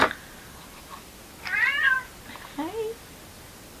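A sharp click from the hand-held craft paper punch at the start, then a house cat meows twice, about two seconds in and again a second later, the second call shorter and rising.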